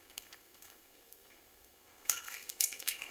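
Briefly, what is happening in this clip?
A rosy-faced lovebird chewing and tearing a cardboard tube with its beak.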